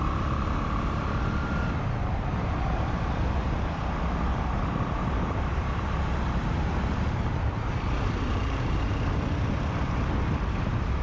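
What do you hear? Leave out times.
Honda Clubman single-cylinder motorcycle engine on a ride.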